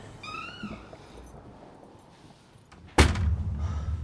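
A short high squeak that rises and falls about half a second in, then a sudden loud thud about three seconds in, followed by a low steady rumble.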